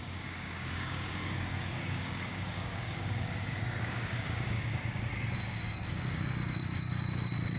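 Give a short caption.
Heavily loaded Hino wing-box truck's diesel engine running under load, growing steadily louder as the truck approaches.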